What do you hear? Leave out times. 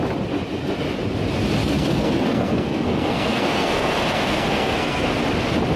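Freight train rolling past at close range, boxcars giving way to autorack cars.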